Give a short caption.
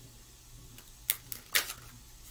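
Tarot cards being handled and pulled from a deck in the hands, giving about six short, sharp clicks at uneven intervals as the cards snap against each other.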